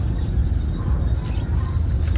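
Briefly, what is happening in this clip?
Steady outdoor background noise with a low rumble, and a few short, faint high-pitched ticks scattered through it.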